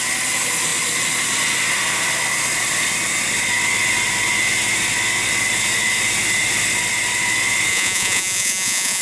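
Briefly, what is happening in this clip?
Power grinder running steadily with a high whine, grinding a hardened steel file blade in spells, with the grinding sound changing as the steel is pressed on and lifted off.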